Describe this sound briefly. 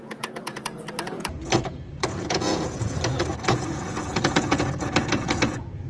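Top-load washing machine's underside mechanism running: repeated light mechanical clicks.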